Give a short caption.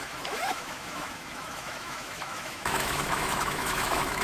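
Spring water pouring from a pipe spout into a concrete basin.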